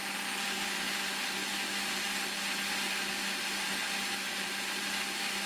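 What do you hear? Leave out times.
High-powered countertop blender running steadily, blending a strawberry, banana and milk smoothie in its jar.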